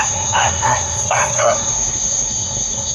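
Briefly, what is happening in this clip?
A pack of rabbit hounds baying and yelping while running a rabbit. Many short cries overlap.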